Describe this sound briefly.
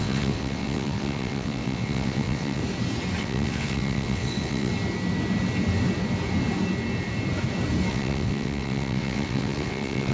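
Twin-shaft tyre shredder and its feed conveyor running empty: a steady mechanical rumble with a thin high whine.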